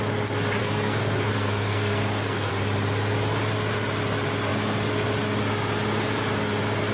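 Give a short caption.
Caterpillar D6R XL bulldozer's diesel engine running steadily as the dozer pushes earth.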